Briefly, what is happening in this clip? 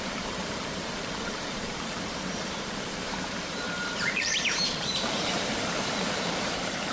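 Small cascade in a rocky mountain stream splashing steadily.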